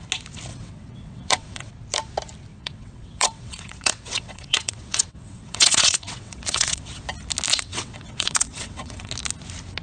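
Thick, creamy slime being pressed and folded between the hands, giving irregular sharp clicks and pops of trapped air, with a longer crackly run of them about five and a half seconds in.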